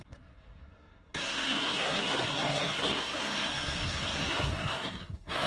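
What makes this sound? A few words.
jigsaw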